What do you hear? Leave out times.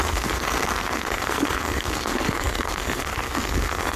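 Steady rain pattering on the roof and windows of a car, a dense run of small drop ticks.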